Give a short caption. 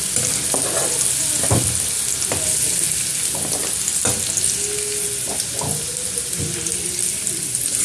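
Oil and vegetables sizzling in a kadai while a metal spatula scrapes and taps against the pan, scooping out the fried vegetables.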